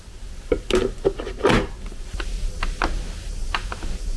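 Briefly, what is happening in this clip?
Hard plastic clicks and knocks as the lid of an ultrasonic aroma diffuser is set onto its water-filled base.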